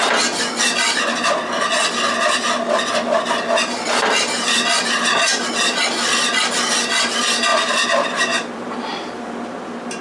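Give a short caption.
A utensil scraping and clinking around a metal frying pan, stirring a thick, paste-like roux of melted margarine and flour.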